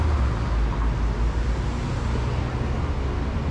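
City street traffic: vehicle engines running with a steady low rumble under road noise.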